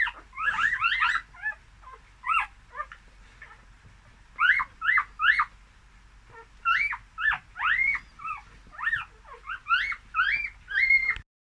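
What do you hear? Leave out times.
One-day-old English Cocker Spaniel puppies squeaking and crying.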